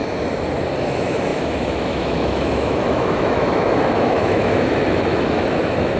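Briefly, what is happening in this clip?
Traffic noise from cars passing close by on a multi-lane highway, heard through a bicycle helmet camera with wind on its microphone.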